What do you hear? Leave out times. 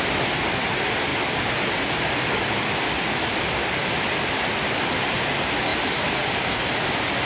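Fast mountain river rushing over boulders in shallow rapids: a steady, unbroken rush of white water.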